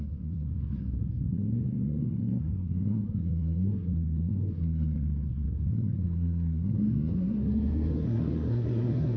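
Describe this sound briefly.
ATV engine revving up and falling back again and again as the quad is driven through a deep mud hole, the throttle worked hard to keep the tyres pulling through the mud.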